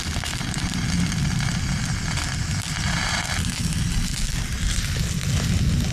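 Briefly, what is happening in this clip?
Chijimi batter sizzling inside a Baulou hot sandwich maker set over a wood campfire, with many scattered crackles and pops, over a low steady rumble.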